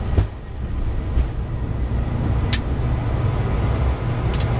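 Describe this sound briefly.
Steady low rumble of an ATR turboprop airliner's twin engines and airframe at high power, heard inside the cockpit, with a few sharp clicks.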